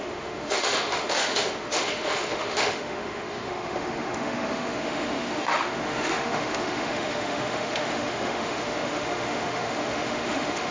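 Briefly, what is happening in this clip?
Kodak Medalist AF Carousel slide projector running, its cooling fan giving a steady hum.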